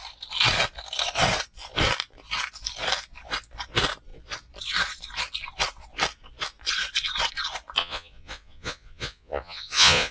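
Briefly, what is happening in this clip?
Pink frozen ice discs being bitten and chewed: an irregular, continual run of sharp crunches and cracks, with brief pauses between bites.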